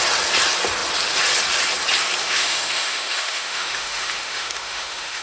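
Grated tomatoes sizzling in hot mustard oil in a steel kadai, stirred through the onion masala with a wooden spatula. The sizzle is loudest at first and dies down gradually as the wet tomato cools the pan.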